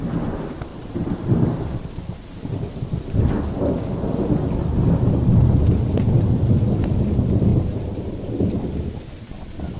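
Thunder rolling in a long low rumble, with sharper cracks about one and a half and three and a half seconds in. It is loudest about five and a half seconds in and dies away near the end. Steady rain hisses underneath.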